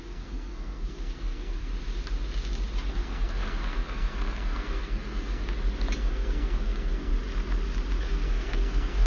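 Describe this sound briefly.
A low rumble that grows gradually louder, with a few faint clicks over it.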